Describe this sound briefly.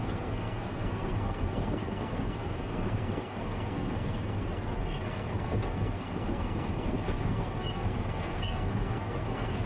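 Motorboat engine running steadily under way at sea, a deep drone, with wind on the microphone and rushing water.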